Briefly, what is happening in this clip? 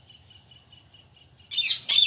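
Indian ringneck parakeets calling.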